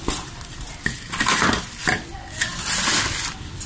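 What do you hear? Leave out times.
Plastic cling film being pulled off its roll and smoothed flat on a cutting board by hand, with short irregular crackles.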